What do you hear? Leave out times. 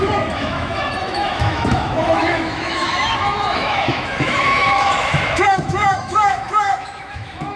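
Basketball dribbled on a hardwood gym floor in a game, repeated thumps with the echo of a large gym, mixed with shouting from players and spectators.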